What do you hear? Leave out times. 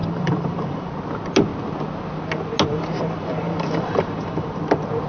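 Sharp plastic clicks and taps as hands press on and handle the dashboard switch strip holding a newly fitted USB charging port.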